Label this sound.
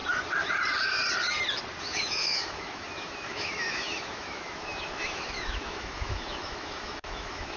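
songbird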